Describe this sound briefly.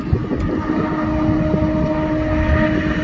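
Diesel freight locomotive in Kansas City Southern paint approaching, its rumble growing slowly louder.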